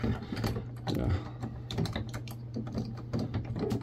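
Hard plastic LEGO pieces clicking and rattling as fingers fit a broken-off section back onto a built model: a run of light, irregular small clicks.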